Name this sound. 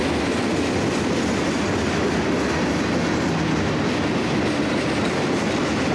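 freight train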